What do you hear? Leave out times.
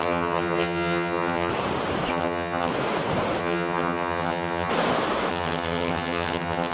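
Steady rush of sea water and wind on the microphone, swelling and easing a few times, with a few faint clicks.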